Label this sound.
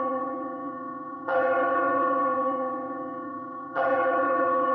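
church bell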